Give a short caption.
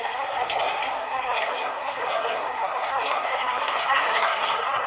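OO gauge model goods wagons rolling along the track in a steady rattle, with regular clicks as their wheels cross the rail joints.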